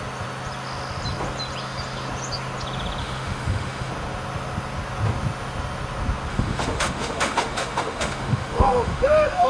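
A quick run of about nine sharp clicks, about six a second, near the end, followed by a few short rising-and-falling voice sounds, over a low steady hum.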